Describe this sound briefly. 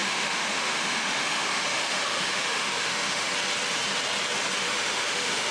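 Dry peanut red-skin peeling machine running: a steady whirring hiss from its motor, induced-draft fan and skin-rubbing rollers, with a few held tones and no change in level.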